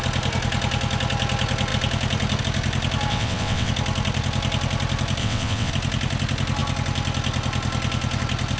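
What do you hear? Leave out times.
Zen-Noh ZB6000 compact tractor's engine running steadily at a constant speed.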